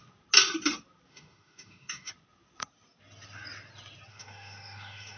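A few sharp clicks and a short clatter, then from about halfway a low steady hum.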